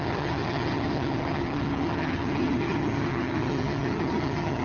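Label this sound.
freight train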